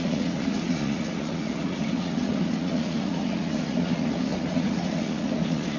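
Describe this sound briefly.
Aquarium filter pump running, a steady hum with water trickling and bubbling.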